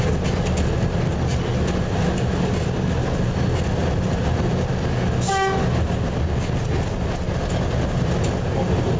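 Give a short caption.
DSA-class diesel locomotive running steadily under way as heard from the cab, a loud low engine drone with the wheels clicking irregularly over the rails.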